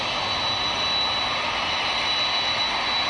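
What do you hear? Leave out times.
Jet engine noise on an airport ramp: a loud, even rush with a thin, steady high whine running through it.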